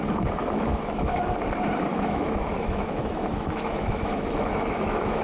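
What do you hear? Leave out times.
Specialized Turbo Levo electric mountain bike riding a dirt forest trail: knobby tyres rolling over the ground, with frequent rattles and knocks from the bike.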